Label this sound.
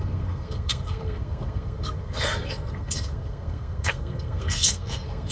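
peeling food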